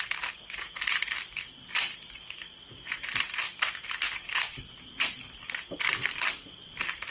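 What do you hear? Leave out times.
Stickerless 3x3 speed cube turned quickly by hand during a timed speed solve.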